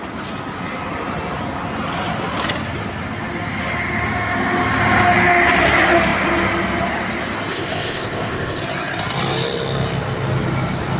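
Road traffic going by, with one motor vehicle passing close and loudest about halfway through.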